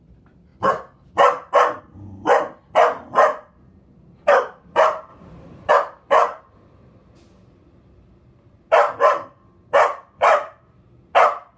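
A curly-coated doodle-type dog barking at an exercise ball: about sixteen short, sharp barks, mostly in quick pairs, with a pause of about two seconds midway.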